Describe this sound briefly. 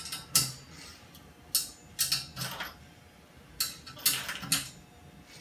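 Small metallic clicks and taps as blind rivets are fitted by hand into the holes of a perforated metal robot frame.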